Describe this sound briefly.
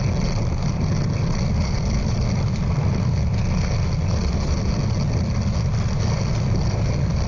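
Wind buffeting the microphone in a steady heavy rumble, with water rushing and hissing along the hulls of a Hobie 16 catamaran sailing at speed, near 20 knots.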